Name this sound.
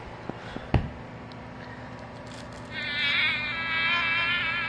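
toy sound chip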